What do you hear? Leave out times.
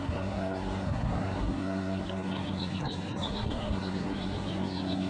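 Steady machinery hum: a low tone with its overtones, slowly growing a little louder. Faint high chirps come and go several times over it, with an occasional click.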